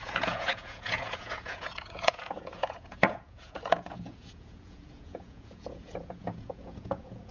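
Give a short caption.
A new oil pressure switch being taken from its cardboard box and handled in nitrile-gloved hands.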